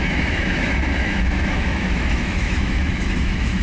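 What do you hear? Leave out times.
Container wagons of a long freight train rolling past: a steady rumble of steel wheels on rail with an irregular clickety-clack of clicks and knocks as the bogies pass.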